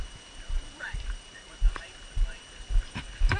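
Hiker's footsteps on a gravel trail, a regular thump about twice a second, with a person's voice starting near the end.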